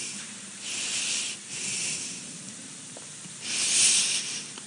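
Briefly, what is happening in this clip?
A man's breathing picked up by a close handheld microphone: several soft, hissing breaths.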